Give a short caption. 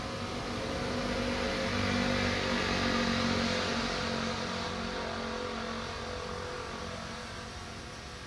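Diesel-hauled train rolling away along the track: steel wheels on rail with a steady diesel engine hum.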